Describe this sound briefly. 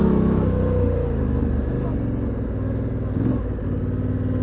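Yamaha Ténéré 700's parallel-twin engine running at low speed on a rough dirt and gravel track, with a few brief rises in revs.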